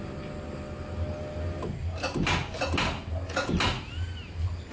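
Car starter turned over by the ignition key but stuck, the engine not cranking: a faint steady hum for about two seconds, then several sharp clicks.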